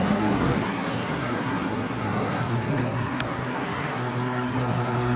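Steady traffic noise with a low, even hum underneath.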